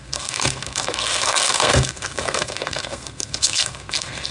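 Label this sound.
plastic wrapping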